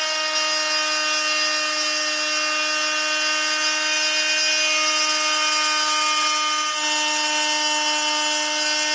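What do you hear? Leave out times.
Large Modern M-2850 plunge router with a 4 mm slotting bit running at full speed and cutting grooves into a wooden board: a loud, steady high whine with cutting noise.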